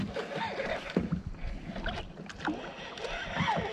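Water splashing and sloshing around a kayak with scattered small knocks and clicks, while a hooked largemouth bass is fought and reeled in.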